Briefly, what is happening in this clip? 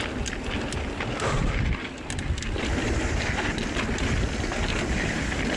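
Trek Fuel EX 7 full-suspension mountain bike descending dirt singletrack at speed: tyres rolling and the bike rattling, with many sharp clicks and knocks over rough ground. Wind rushes steadily over the microphone.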